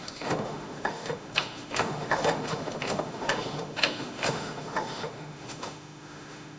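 Hydraulic shop press working to press a tractor rear axle out of its bearing housing: irregular sharp metallic clicks and ticks, roughly two a second, thinning out about five and a half seconds in.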